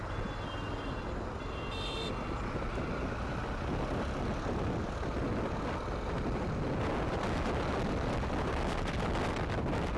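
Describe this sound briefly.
Honda X-Blade 160's single-cylinder engine running under way.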